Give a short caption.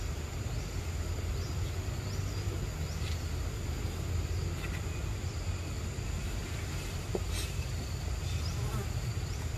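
Forest ambience: a steady high insect drone over a constant low rumble.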